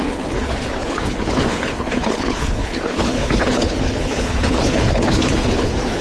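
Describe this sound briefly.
Mountain bike rolling fast down a dirt singletrack: steady tyre noise on the dirt with frequent clattering knocks and rattles as the bike hits bumps.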